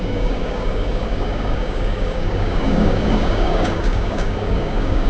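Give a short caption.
London Underground Central line 1992-stock train running, heard from inside the carriage.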